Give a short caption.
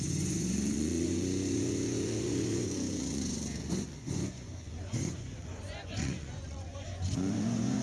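Mud-bog truck engines revving hard through a mud pit.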